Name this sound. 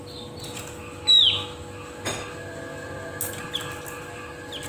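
white-eye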